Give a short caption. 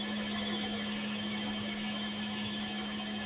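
VFD-driven lathe spindle running at a steady speed during a CNC turning cut.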